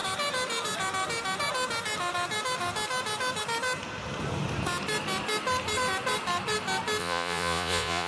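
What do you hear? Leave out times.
Bus telolet horn, a multi-tone horn playing a tune of short held notes that step up and down in pitch, over a bus engine running.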